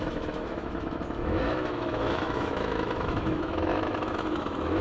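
Enduro motorcycle engine idling at a standstill.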